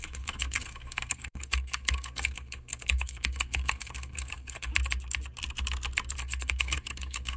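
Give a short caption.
Rapid, continuous typing on a computer keyboard: a dense stream of key clicks with no pauses.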